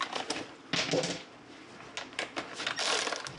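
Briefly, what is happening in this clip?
Light metallic clicks and taps as the brake-hose banjo bolt, with its new crush washer, is threaded into the caliper.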